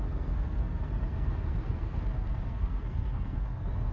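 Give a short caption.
1953 Ferguson TEF20's 2.1-litre four-cylinder diesel engine running steadily as the tractor drives along.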